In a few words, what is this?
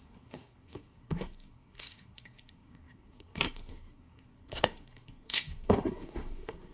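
shrink wrap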